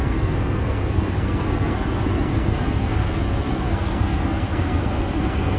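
Diesel bus engine idling nearby: a steady low rumble.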